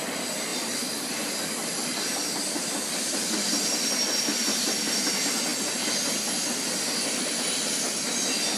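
Norfolk Southern intermodal freight train rolling past, its flatcars loaded with truck trailers: a steady, loud noise of wheels running on the rails.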